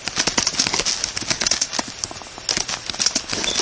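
Typing on a computer keyboard: quick, irregular key clicks, with a short pause a little over two seconds in.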